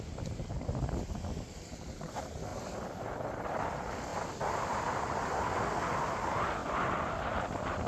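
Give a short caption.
Wind buffeting the microphone over the wash of the sea.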